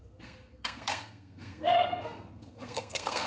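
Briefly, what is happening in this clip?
Scattered small clicks and taps of metal and plastic parts being handled on a Honda UMR435T backpack brush cutter's engine.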